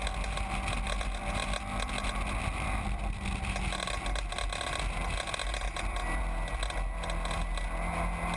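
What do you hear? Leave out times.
Caterham 7 race car engine running hard at racing revs, heard onboard over a constant rush of wind and road noise. The engine note holds steady for most of the time.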